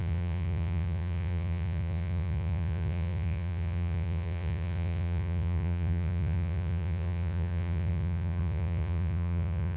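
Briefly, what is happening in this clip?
Charter fishing boat's engine running steadily at low speed, heard from the deck as a constant, loud low drone.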